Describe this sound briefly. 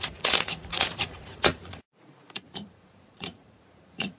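Hands squeezing and poking slime.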